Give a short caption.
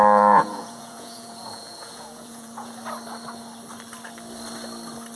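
Cattle bellowing in a corral.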